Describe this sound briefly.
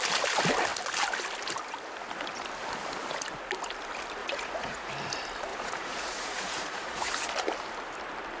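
River water running over a shallow riffle, with repeated irregular splashes in the water.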